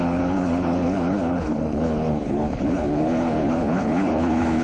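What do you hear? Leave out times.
Enduro dirt bike engine running under load on a rough trail, its pitch rising and falling with the throttle.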